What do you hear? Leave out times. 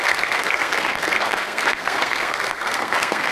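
Audience applauding, many people clapping together.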